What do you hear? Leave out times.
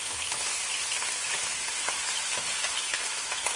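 Salted pork fat and meat frying in a pan over high heat: a steady sizzle with scattered small crackles, as raw potato chunks are spooned in on top.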